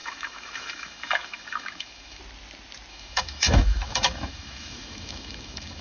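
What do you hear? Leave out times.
Cookware handling while candied almonds are being prepared: small clicks and scrapes.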